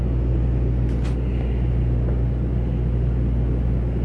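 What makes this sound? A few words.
machine hum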